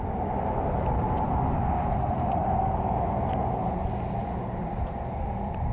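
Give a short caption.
A road vehicle going by.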